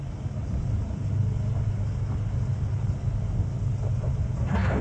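Heavy equipment engine idling with a steady low rumble, with a short, louder burst of noise near the end.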